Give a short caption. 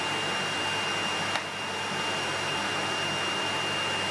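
Henry vacuum cleaner motor running steadily with its hose off, pulling air through the open inlet. It makes a steady rush of air with a thin high whine.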